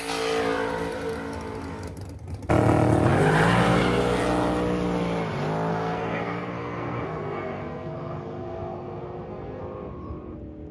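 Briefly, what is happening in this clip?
Drag-racing car engines in a series of separate runs, each revving and accelerating hard, the pitch climbing and falling back at gear changes.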